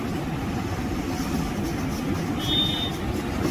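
A steady low background rumble, with a brief faint high tone about three seconds in.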